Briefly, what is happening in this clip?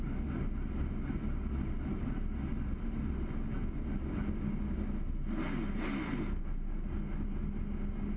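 Stock-style race car's engine running at a steady note, heard from inside the cockpit.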